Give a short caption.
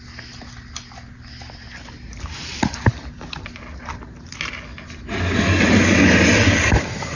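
A dog crunching dry kibble, with scattered crunches and clicks.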